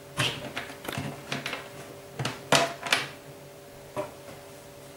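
Power and network cables being unplugged from the back panel of a Buffalo LinkStation Duo NAS: a series of sharp plastic clicks and knocks from the plugs and the case, over a faint steady hum.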